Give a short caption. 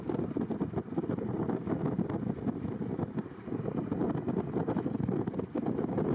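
Wind buffeting the microphone of a camera on a moving vehicle, a steady rough rush with rapid gusty flutter.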